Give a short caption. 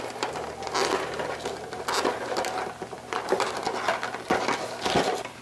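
Spiral bindings being twisted and worked out of a desk calendar and a notebook: irregular sharp clicks and rattles of the wire and plastic coils against the punched holes, with crinkling of paper and plastic.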